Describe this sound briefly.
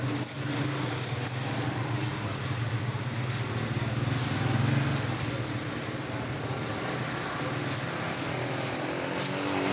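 Motor vehicle engine running steadily close by, over busy street noise.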